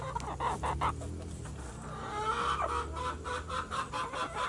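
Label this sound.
chickens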